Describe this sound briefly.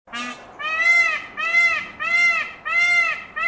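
Indian peafowl (peacock) calling: a short rising note.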